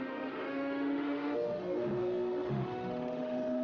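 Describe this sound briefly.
Audi R8 LMS GT4's 5.2-litre V10 racing engine at full throttle on track.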